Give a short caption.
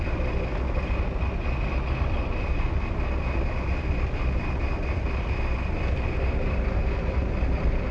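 Steady rumble and drone inside a passenger vehicle's cabin, heaviest in the low end, with a faint steady high tone running over it.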